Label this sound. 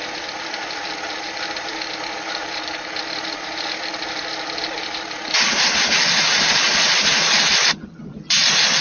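spray gun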